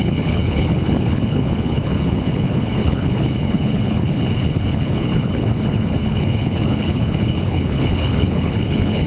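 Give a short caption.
Suzuki V-Strom 1000's V-twin engine running under way, under a steady, loud rush of wind over the bike-mounted microphone.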